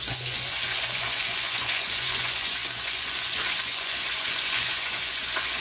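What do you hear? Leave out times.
Boiled chicken gizzards with sliced onion and garlic sizzling in an aluminium frying pan while a metal spoon stirs and scrapes them around the pan, over a steady low hum.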